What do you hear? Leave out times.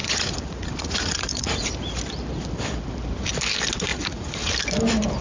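A dog nosing and pushing soil, dry twigs and leaf litter to bury food. Irregular crunching, rustling scrapes come in short bursts.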